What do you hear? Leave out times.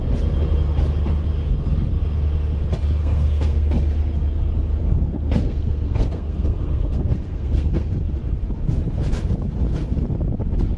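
Jan Shatabdi Express passenger train running on the track.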